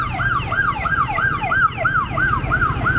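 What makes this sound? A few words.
siren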